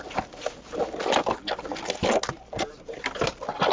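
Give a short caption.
A cardboard blaster box of 2017-18 O-Pee-Chee Platinum hockey cards being opened by hand and its foil packs pulled out and set down on a table: irregular crinkling, scraping and small taps.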